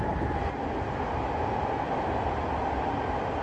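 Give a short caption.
Odakyu 8000 series field-chopper-controlled electric train running, heard from inside the car.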